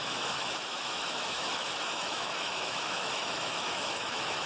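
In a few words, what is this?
rain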